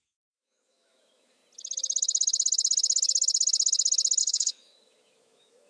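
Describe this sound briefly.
Chipping sparrow: a few single high chip notes.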